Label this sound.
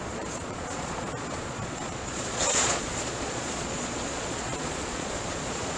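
background hiss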